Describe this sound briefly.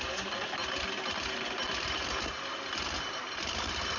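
Cummins diesel engine running on a test run, loud and rough-edged throughout.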